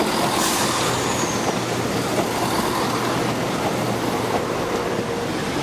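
CrossCountry Class 170 Turbostar diesel multiple unit running: a steady diesel engine hum over wheel-on-rail noise, with a brief high falling squeal about half a second in.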